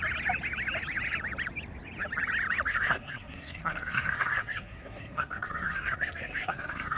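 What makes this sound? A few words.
goose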